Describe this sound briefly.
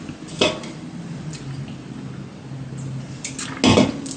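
A person drinking from a soda can.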